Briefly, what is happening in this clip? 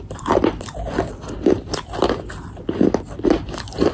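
Pieces of baked clay being crunched and chewed right at a close microphone.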